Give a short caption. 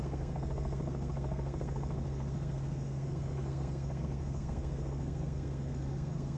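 Helicopter in steady flight: a constant low drone of engine and rotor with a rapid, even chop of the rotor blades.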